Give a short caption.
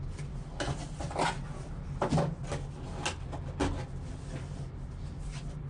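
Handling noise from opening a cardboard trading-card box with gloved hands: scattered taps and soft knocks of cardboard and a hard clear plastic card case, over a low steady hum.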